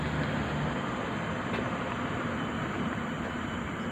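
Steady outdoor background noise: an even hiss with no distinct events, with a faint low hum that fades out about a second in.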